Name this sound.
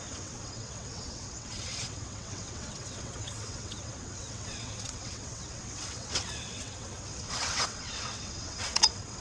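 insects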